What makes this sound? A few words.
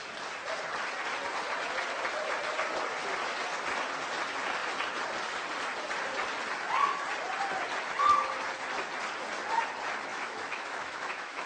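applause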